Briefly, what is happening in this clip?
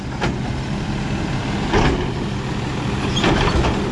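Peterbilt split-body garbage truck's diesel engine running steadily, with air-brake hisses and many short clanks and knocks.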